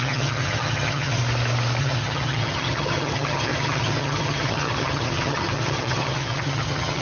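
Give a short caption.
Chicken pieces deep-frying in oil in a small pan over low heat: a steady sizzle of fine crackling pops, over a low steady hum.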